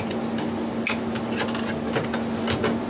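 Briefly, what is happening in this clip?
Hard plastic clicks and taps of an HP Photosmart printhead being handled and lifted out of its carriage.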